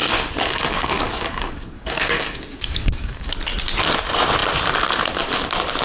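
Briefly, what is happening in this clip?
Plastic bag of brown sugar crinkling and rustling as it is opened and handled for scooping.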